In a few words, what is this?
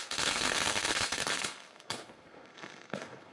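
firework fountain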